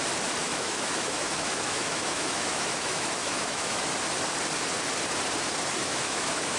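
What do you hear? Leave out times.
Steady rush of a forest stream flowing over rocks, an even wash of water noise with no breaks.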